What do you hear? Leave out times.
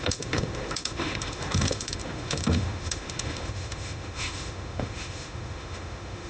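A thin cane lashing strip worked around a bamboo-slat cage frame: irregular sharp clicks and clacks of cane and bamboo knocking together, with scraping and rustling as the strip is drawn through the slats.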